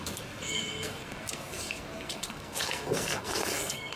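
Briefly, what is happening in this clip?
Eating at the table: wooden chopsticks clicking against porcelain bowls.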